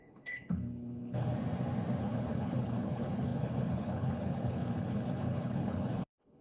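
Microwave oven: three short keypad beeps, then it starts up and runs with a steady hum while heating food, until the sound cuts off suddenly near the end.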